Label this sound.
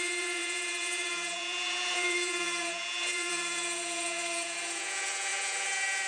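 rotary tool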